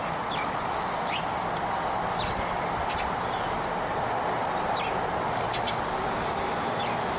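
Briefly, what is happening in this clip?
Steady noise of a garbage truck running a street or so away.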